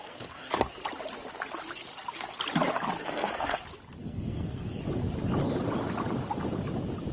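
Canoe-style paddle strokes splashing and knocking beside a small inflatable boat, with a faint high ticking about three times a second. About halfway through this gives way to a steady low rushing noise.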